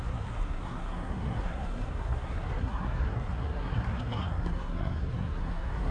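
Steady road traffic noise from passing cars: an even, unbroken wash of sound heaviest in the low rumble, with a few faint short high chirps about four seconds in.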